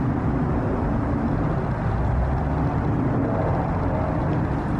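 Steady low outdoor background rumble with no distinct event standing out.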